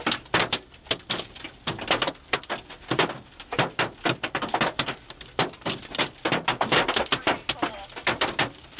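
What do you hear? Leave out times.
Hailstones clattering on a car's roof and windshield, heard from inside the cabin.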